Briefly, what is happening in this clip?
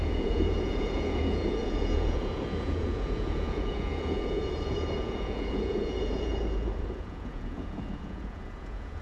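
A red passenger train passing over a level crossing.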